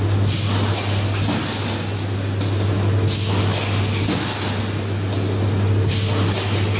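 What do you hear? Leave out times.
A pneumatic wire mesh welding machine working through its weld cycle. A steady low hum runs throughout.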